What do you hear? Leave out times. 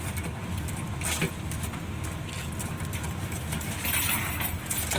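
A low steady rumble, with a few short scuffs and taps as a greater coucal strikes at a snake on a concrete floor.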